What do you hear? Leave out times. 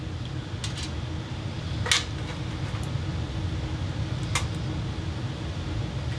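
Metal mounting tabs of a bathroom fan housing being bent and handled: a few light metallic clicks.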